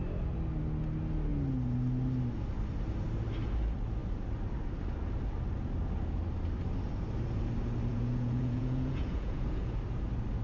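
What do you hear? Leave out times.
Subaru WRX's turbocharged flat-four engine, with its CVT, heard from inside the cabin as the car pulls away and is driven hard around a track.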